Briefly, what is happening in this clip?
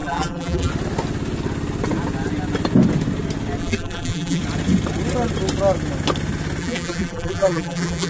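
Curved chopper knife cutting through a seer fish (king mackerel) on a wooden log block, with a few sharp chops.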